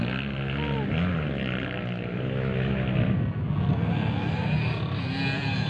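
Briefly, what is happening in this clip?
Dirt bike engines revving hard and easing off as the bikes race round the track, their pitch climbing and dropping again and again, at times more than one bike at once.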